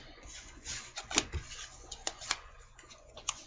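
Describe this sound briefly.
Sleeved trading cards being handled on a playmat: soft rustling and sliding, with several sharp, irregular clicks as cards are snapped together and set down.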